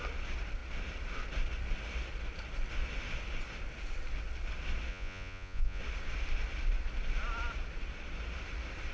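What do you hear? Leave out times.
Wind buffeting the microphone of a camera on a mountain bike ridden fast, with a steady rushing noise of tyres and bike rattle over a paved lane and dirt forest track.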